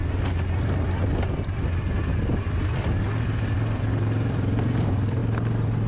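A vehicle engine running at a steady low hum, with the rumble and faint rattling of the rig rolling behind a harnessed dog team.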